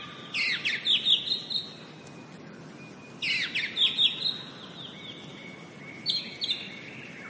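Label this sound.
bird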